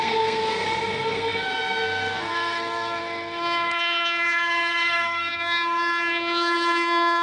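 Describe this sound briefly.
Passing train rumbling and clattering over the rails.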